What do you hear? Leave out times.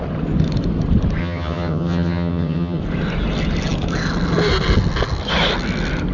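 Steady low drone of a ferry's engine, with wind buffeting the microphone and scattered knocks and scrapes.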